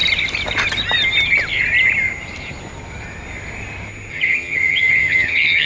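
Small songbirds chirping and singing in quick, overlapping calls, in two spells with a quieter gap in the middle, over a faint steady outdoor background.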